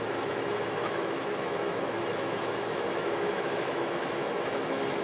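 Steady mechanical drone with several held low tones, unchanging throughout.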